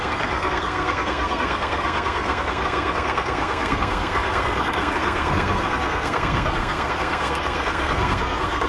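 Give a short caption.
Tractor engine running steadily, a constant dense hiss over a low rumble.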